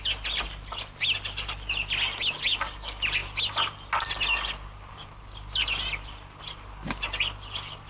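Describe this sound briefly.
Small birds chirping and twittering in a busy, continuous chorus, over a steady low electrical hum.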